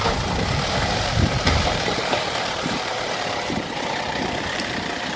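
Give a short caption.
Mitsubishi Shogun 4x4's engine running at low revs as it crawls down a rocky, wet trail, with small knocks of the tyres over stone.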